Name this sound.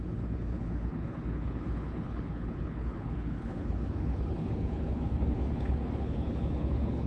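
truck engine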